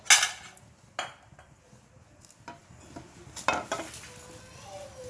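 Kitchen utensils clinking and knocking against a non-stick kadai with oil in it: three sharp knocks, near the start, about a second in and a little past halfway, with a fainter tap between.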